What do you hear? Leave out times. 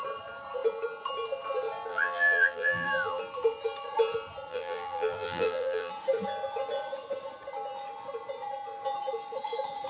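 Bells and small bells hung on the necks of a flock of sheep and lambs, ringing as the animals walk and jostle: a continuous mass of overlapping clanking bell tones.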